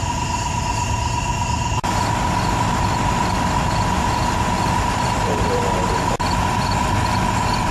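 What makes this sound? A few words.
idling vehicle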